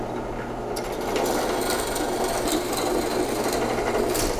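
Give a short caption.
Benchtop drill press running steadily, its bit boring holes into a pine board through the cutouts of a metal faceplate. The motor hum stays constant while the cutting noise over it rises and falls from hole to hole.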